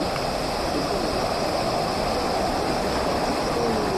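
A steady rushing hiss with a high, even chorus of crickets and other night insects running under it.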